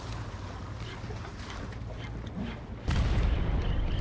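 Strong wind buffeting the microphone by the sea, a steady rumble that suddenly gets much louder about three seconds in.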